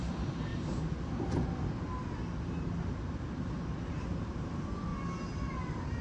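Taiwan Railway EMU700 electric multiple unit standing at an underground platform with a steady low hum, its sliding doors closing before departure, with one brief knock about a second in.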